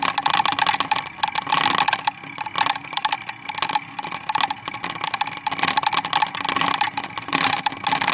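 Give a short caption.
Mountain bike with a springer dog attachment rolling over a paved street.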